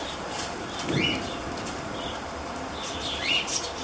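A small bird chirping twice, short high calls about a second in and again near the end, over a steady background hiss.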